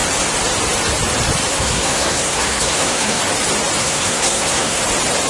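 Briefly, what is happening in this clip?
Steady rushing hiss of water flowing in the culvert beneath the iron drain grate.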